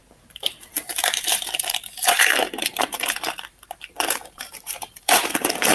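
Foil trading-card pack wrapper being torn open and crinkled by hand: irregular crackling, loudest from about five seconds in.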